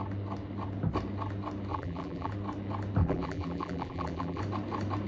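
Pfaff 1229 sewing machine running steadily, freshly oiled: a fast even ticking of the needle mechanism, about five or six a second, over a steady motor hum, with one louder knock about three seconds in.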